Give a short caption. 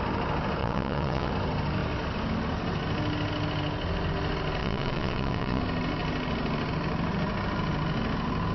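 Heavy-duty double-needle industrial sewing machine running steadily, stitching a seam.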